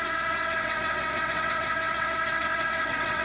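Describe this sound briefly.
Tractor-mounted hydraulic auger boring into soil, driven by a Massey Ferguson 9500 tractor: a loud, steady high whine from the hydraulic drive under load over the running tractor engine, unchanged throughout.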